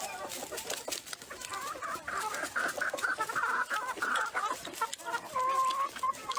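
Chickens clucking close by, in short wavering calls, over close-up eating sounds: chewing and chopsticks clicking against a bowl.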